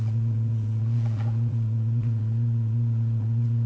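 Steady electrical mains hum: one low unchanging tone with a weaker tone above it, holding at the same level throughout.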